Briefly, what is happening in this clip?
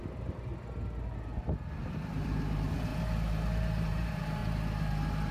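Fendt 930 Vario tractor's diesel engine running steadily, with a wavering whine above the engine note.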